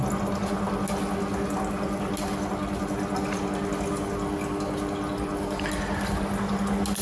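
Desktop filament extrusion line running: its electric motors give a steady hum with several overtones, with a few faint ticks now and then.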